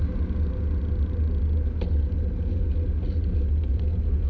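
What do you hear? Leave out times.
Steady low rumble of wind buffeting the microphone while riding a bicycle, mixed with road noise.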